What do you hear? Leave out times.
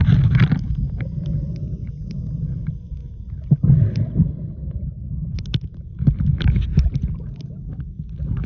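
Muffled underwater water sound from a submerged camera while snorkelling: sloshing and gurgling with scattered sharp clicks.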